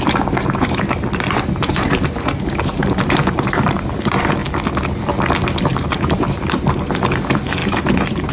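Sinigang broth boiling in a wok packed with pechay: a steady bubbling made of many small pops.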